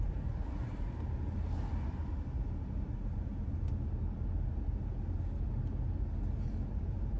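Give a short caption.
Car being driven through city traffic.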